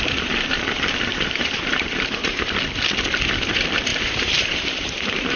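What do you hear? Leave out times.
Mountain bike rolling fast down a dry dirt forest trail: continuous crackle of the tyres over leaf litter and loose ground, with many sharp clicks and knocks from the bike rattling over bumps.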